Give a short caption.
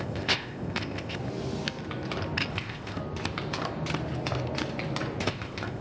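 Casino chips clicking and clacking together in quick, irregular strokes, with cards being gathered and dealt on the felt of a blackjack table, over a low steady hum.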